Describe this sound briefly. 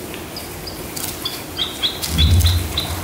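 Ducklings peeping: short high peeps, scattered and sometimes in quick runs of two or three.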